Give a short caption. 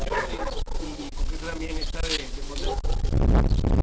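Indistinct speech from the meeting, with a steady low rumble underneath.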